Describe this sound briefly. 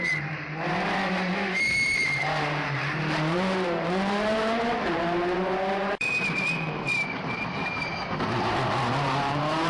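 Rally car engines revving up and down through a tight corner, one car after another, pitch falling on braking and downshifts and climbing hard on the throttle out of the corner.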